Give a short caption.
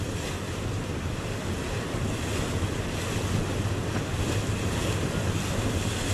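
Wind buffeting the microphone on a moving river boat, over water rushing past the hull and the boat's steady low engine hum.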